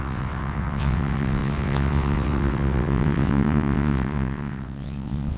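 Road traffic: a motor vehicle's engine hum comes in about a second in, grows a little louder, and fades away near the end, over a steady traffic background.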